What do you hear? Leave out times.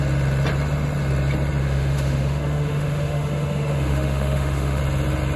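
SANY SY75C-9 crawler excavator's diesel engine running steadily with a low, even hum while the hydraulics work the boom and bucket.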